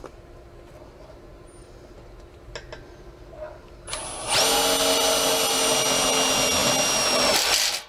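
Cordless drill driving a self-tapping screw into the gate hinge. One steady high whine, about three and a half seconds long, starts a little after four seconds in and cuts off suddenly near the end.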